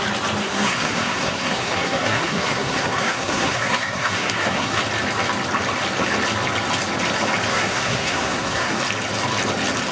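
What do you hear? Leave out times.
Bath tap running full, water pouring steadily into a filling bathtub.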